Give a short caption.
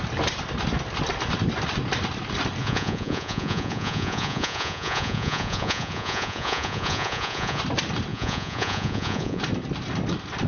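Vintage Lister stationary engines running steadily, with a rapid, even clatter of firing strokes.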